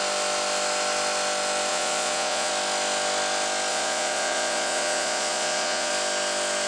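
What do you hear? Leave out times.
HLSQ-450 automatic bridge saw cutting a granite slab with its water-cooled blade: a loud, steady machine whine made of many steady tones.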